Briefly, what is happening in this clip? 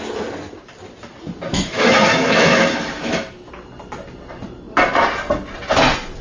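Porcelain floor tiles clinking and scraping as they are lifted off the subfloor and handled, with irregular sharp knocks and several longer scrapes.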